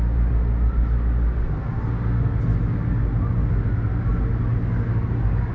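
Ride ambience high up in a Ferris wheel gondola: a steady low rumble with faint, mixed fairground noise underneath.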